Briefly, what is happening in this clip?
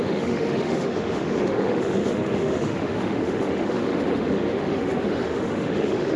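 Steady low rushing outdoor background noise, with faint short high chirps now and then.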